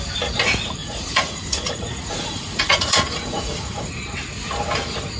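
Metal tongs clicking and scraping as whole scorpions are set down on a portable gas stove's burner and lifted off again. The clicks are irregular, with the sharpest and loudest about three seconds in.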